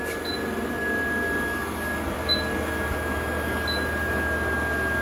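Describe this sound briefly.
Superfit (Goplus 2-in-1 folding) treadmill running unloaded: the drive motor and moving belt give a steady high whine over a low hum. A few faint short chirps come and go on top.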